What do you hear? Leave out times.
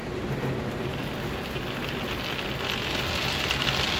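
Automatic car wash heard from inside a truck's cab with the engine off: a steady rush of water spraying and drumming on the windshield and body.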